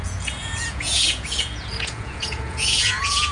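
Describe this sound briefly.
Birds calling throughout.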